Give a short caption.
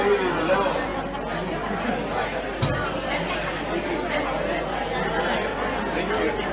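Many people talking at once in a large hall: steady, overlapping chatter with no single voice clear.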